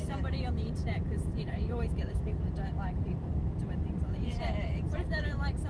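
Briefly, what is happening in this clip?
Steady low road and engine rumble inside a moving car's cabin, under a woman talking.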